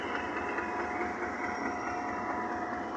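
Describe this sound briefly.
Diesel-hauled passenger train rolling past.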